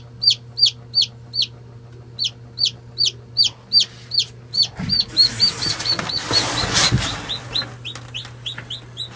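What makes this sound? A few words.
chick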